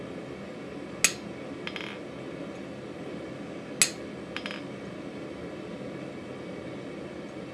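Two hammer blows on a chisel cutting decorative lines into a mild-steel bottle-opener blank on the anvil, a few seconds apart. Each blow is followed by a couple of fainter metal clinks as the chisel is moved along the bar. A steady hiss runs underneath.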